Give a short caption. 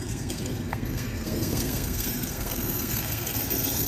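Street ambience.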